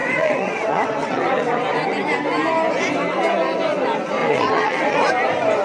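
Several people talking at once: overlapping chatter of a group of voices, with no one voice standing out.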